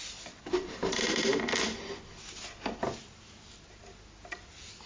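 A hand file rasping against wood in a quick run of short strokes about a second in, with a few light knocks of tool and wood before and after it.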